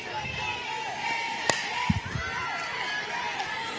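Softball bat hitting a pitched ball: a single sharp crack a little before halfway, over a steady murmur of crowd voices.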